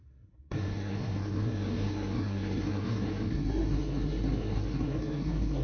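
Nissan S13 240SX engine running at a steady speed, its exhaust leak under the floor pan freshly sealed with Permatex. The sound cuts in suddenly just under a second in, loud and even with a fine steady pulsing.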